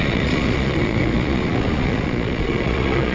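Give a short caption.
Badminton rackets striking the shuttlecock during a rally.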